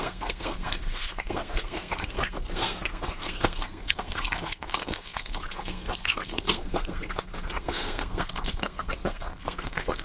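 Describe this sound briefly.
Close-up eating sounds: chewing and biting on spicy marinated shrimp, with dense wet mouth clicks and smacks throughout. A steady low hum sits underneath.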